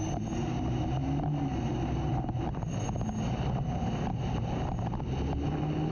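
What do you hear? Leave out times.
Unlimited hydroplane's turbine engine running at speed, heard onboard.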